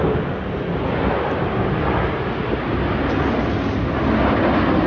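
Twin-engine jet airliner on approach to land, passing low overhead: a steady jet rumble that grows louder near the end.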